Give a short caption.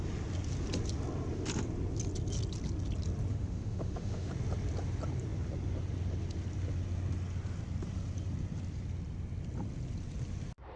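Steady wind noise buffeting the microphone, with light clicks and rattles of fishing tackle being handled.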